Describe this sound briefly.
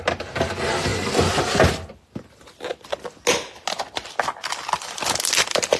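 Rummaging through a box of packaged craft flowers.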